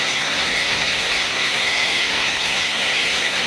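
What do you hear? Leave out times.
Band sawmill running, its band blade sawing through an old kayu jawa log: a steady, loud hiss and whine.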